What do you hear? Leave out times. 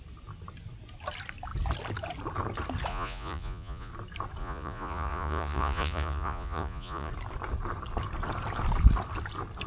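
A paddle dipping and pulling through the water, stroke after stroke, with splashing and dripping over a low rumble of water close to the board.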